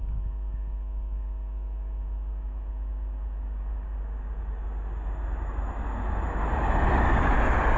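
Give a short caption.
InterCity 225 electric express train, a Class 91 locomotive with Mark 4 coaches, approaching and passing through at speed.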